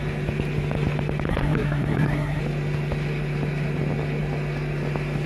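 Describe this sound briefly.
Steady low background hum.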